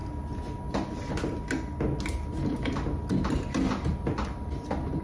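Light clicks and knocks of a metal door handleset being fitted and handled against the door. The sharpest click comes about three and a half seconds in.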